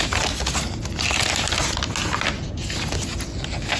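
Paper pages of a handmade junk journal being handled and turned: crinkling and rustling in quick crackles, busiest in the first half, with a sharp flick near the end as a page flips over.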